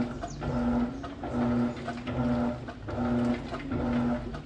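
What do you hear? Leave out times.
Electrolux LCA 12 kg top-loading washing machine agitating a load in water.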